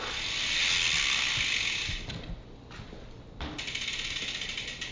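Mountain bike's rear freehub ticking as the wheel turns freely: a rush of noise that swells and fades over the first two seconds, then a fast, even ratchet ticking of the hub's pawls from a bit past halfway.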